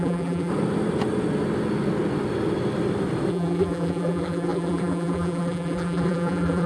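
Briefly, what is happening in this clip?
Heavy-haul Mack truck's 16-litre MP10 diesel engine running steadily while it pulls an oversize load, its pitch stepping up and down a couple of times.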